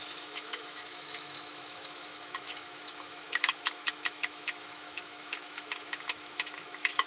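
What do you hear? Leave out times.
Kitchen knife cutting pumpkin on a plastic cutting board: sharp taps in quick runs, over the hiss of running water.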